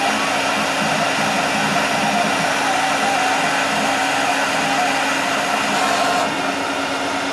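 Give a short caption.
VORON Legacy 3D printer running.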